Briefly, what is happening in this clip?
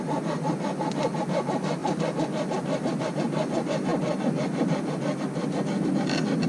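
Hand saw cutting through a wooden pole in rhythmic back-and-forth strokes.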